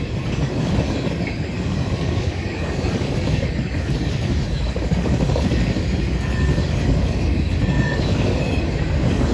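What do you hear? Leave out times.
Freight train of tank cars rolling past close by.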